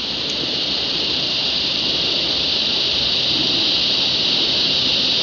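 A steady, high-pitched insect drone, slowly growing louder.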